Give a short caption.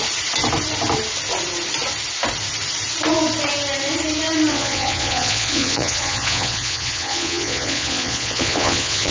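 Noodles and vegetables sizzling steadily in a hot wok while a spatula stirs and tosses them, with frequent scrapes and taps of the spatula against the pan.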